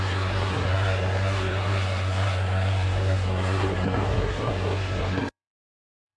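Small fishing boat's outboard motor running steadily at speed, with water rushing along the hull and wind on the microphone. The sound cuts off suddenly near the end.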